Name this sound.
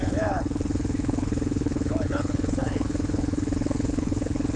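ATV engine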